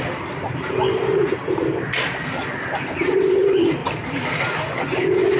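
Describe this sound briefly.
Pigeon cooing.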